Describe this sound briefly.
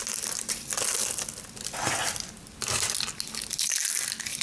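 Dry, hard soap curls and shavings crushed and crumbled between the hands: bursts of crisp crunching and crackling in an irregular rhythm, with short quieter pauses between handfuls.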